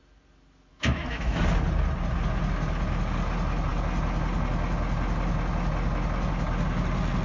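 Cat 3208 turbo diesel engine, just swapped into a self-propelled grain cart, started for the first time: after about a second of quiet it fires almost at once with a sharp start, then runs steadily.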